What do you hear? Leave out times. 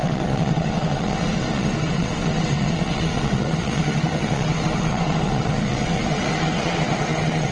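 Boeing Chinook HC4 tandem-rotor helicopters running on the ground with rotors turning: a loud, steady, rapid rotor beat mixed with the whine of their T55 turboshaft engines.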